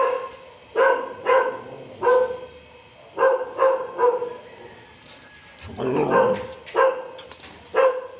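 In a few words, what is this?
dog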